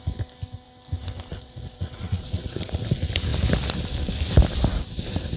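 Wind buffeting the microphone with an uneven low rumble, over rustles and small knocks of fishing rods being handled, with one sharp knock about two-thirds of the way in.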